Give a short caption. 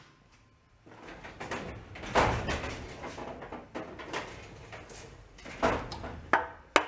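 A hammer striking the metal pump housing of a pressure washer again and again, trying to knock the pump loose from the engine shaft. The blows come in bursts.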